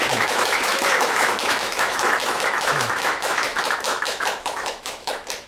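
Audience applauding: many people clapping at once, thinning to a few separate claps near the end before it stops.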